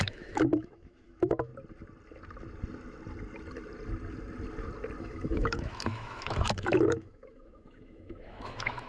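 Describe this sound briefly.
River water gurgling and splashing close to the microphone.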